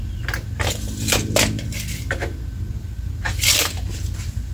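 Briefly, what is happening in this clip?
Hand tools being handled against a cedar slab.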